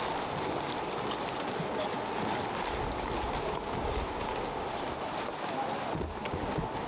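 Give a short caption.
Plastic snack sachets rustling and crinkling as they are grabbed by hand from a pile and packed into paper boxes: a dense, continuous crackle, over a steady hum.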